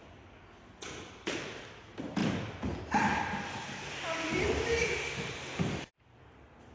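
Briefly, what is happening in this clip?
A squash ball hit by a racket and bouncing off the walls and wooden floor of a squash court: a run of sharp, irregular thuds with a hall echo.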